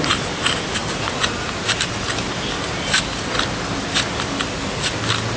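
Irregular small clicks and scrapes of nylon trimmer line being threaded through the holes of a plastic brush-cutter line head, with fingers handling the plastic disc.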